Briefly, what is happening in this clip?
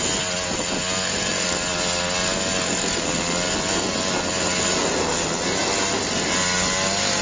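Small engine of a walk-behind mini tiller (power weeder) running steadily while its tines churn the soil between crop rows.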